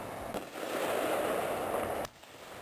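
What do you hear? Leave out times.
Brothers Mini Rig 12-shot firework cake firing: about five sharp bangs.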